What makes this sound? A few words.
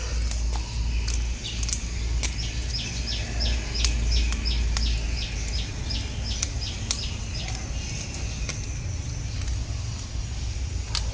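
rooster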